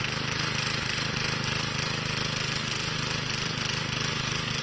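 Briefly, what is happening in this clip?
Old garden tiller's small engine, retrofitted to run on propane gas, running steadily under load as its tines dig a row; it grows slightly fainter as the tiller moves away.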